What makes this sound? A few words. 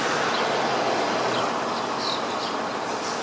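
traffic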